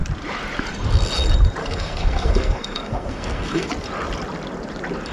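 Small waves lapping against a boat's hull, with wind buffeting the microphone in low thumps during the first two seconds.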